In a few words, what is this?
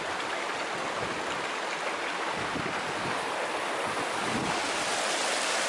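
stream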